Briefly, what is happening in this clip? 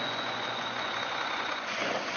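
Wittke Express manual side-load recycling truck running while stopped at the curb.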